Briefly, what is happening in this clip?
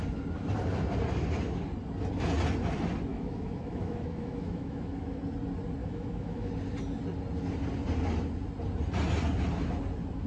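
Bombardier Innovia ART 200 light-metro train running on the Kelana Jaya Line: a steady electric whine from the drive over a continuous wheel-and-rail rumble.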